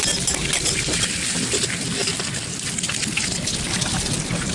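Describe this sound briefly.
Eggs frying in oil on a hot flat-top griddle.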